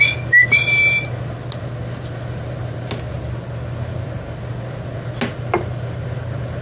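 African grey parrot whistling a quick run of short notes that climb in pitch, ending on a briefly held note, followed by four scattered sharp clicks.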